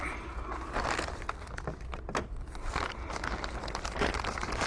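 Dry gardening soil being handled, with irregular crinkling and rustling, scattered small crackles and one sharper click a little over two seconds in.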